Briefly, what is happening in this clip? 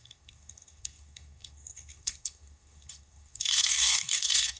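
Scattered small clicks, taps and rustles of things being handled.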